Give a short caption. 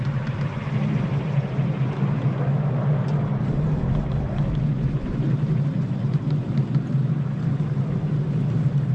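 Engine of a miniature railway locomotive running steadily, a low even drone that does not change in pitch.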